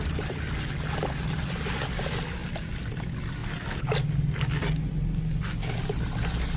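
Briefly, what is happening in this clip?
A sand-and-cement shape crumbling between the hands, gritty grains crackling and trickling down into a tub of water, with no break. A steady low rumble runs underneath.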